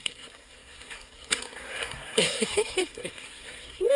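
Mountain bike rolling down a rocky dirt trail: a steady rumble and rattle with a few sharp knocks from the rough ground. About two seconds in, several short pitched sounds rise and fall.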